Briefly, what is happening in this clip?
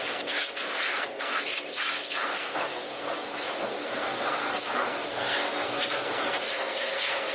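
Hissing spray in many quick on-off bursts, over a steady hum.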